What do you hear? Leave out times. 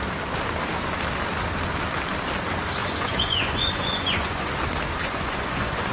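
Steady rain falling on dense leafy foliage, an even hiss of drops without a break.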